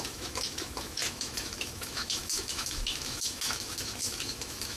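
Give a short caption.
Thick beef steak sizzling on a wire mesh grill over charcoal.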